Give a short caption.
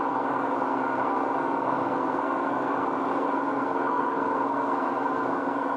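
Mercedes-AMG S65's 6-litre twin-turbo V12 running at a steady raised idle just after starting.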